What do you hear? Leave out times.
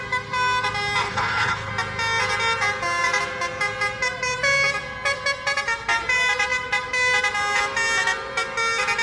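Many vehicle horns honking at once, overlapping into a continuous din over passing traffic.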